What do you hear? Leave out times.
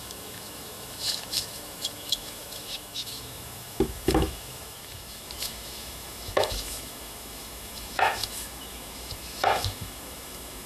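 A large knife slicing thin flakes off a bar of soap, each stroke ending in a knock of the blade on the wooden board.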